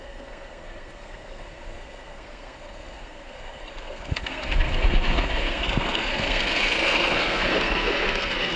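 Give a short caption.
Live-steam G-gauge garden-railway locomotive running through a wooden covered bridge toward the microphone: a rumble of wheels on track with scattered clicks and a steam hiss.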